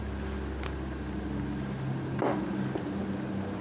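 A single sharp click about halfway through, a small hard makeup container or lid knocking on the tabletop, with a fainter tick shortly before, over a faint steady hum.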